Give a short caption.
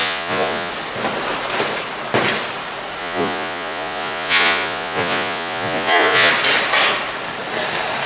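Scattered clicks and knocks of tools and metal parts being handled on a workbench, at irregular intervals.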